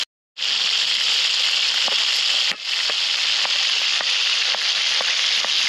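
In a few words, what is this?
frying steak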